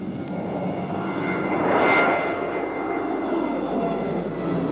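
De Havilland Canada Dash 7 four-engine turboprop airliner flying low overhead with its landing gear down. The engine noise swells to a peak about one and a half seconds in, with a high whine over the rush, and then stays loud. It is a noise-test flypast that read nearly 5 decibels above the previous run.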